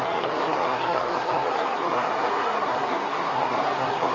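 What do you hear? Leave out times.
Two 12-volt cordless reciprocating saws, a DeWalt DCS312 and a Milwaukee M12 Fuel Hackzall 2520-20, running at the same time with Diablo bi-metal wood blades, cutting down through a 2x4 stud under hanging 5-pound weights.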